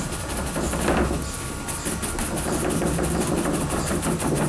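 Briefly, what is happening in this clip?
A flat paintbrush worked quickly back and forth across a painted board, giving a dense, scratchy rubbing that lays down a streaked background texture. A steady low hum runs underneath.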